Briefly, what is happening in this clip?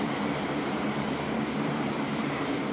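A C-130J Super Hercules's Rolls-Royce AE 2100 turboprop engines running steadily with propellers turning on the ground, a constant propeller drone and hum.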